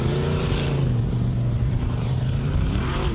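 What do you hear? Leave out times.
Formula Offroad competition buggy's engine running hard at high revs throughout, with repeated sharp surges of revs that rise and fall.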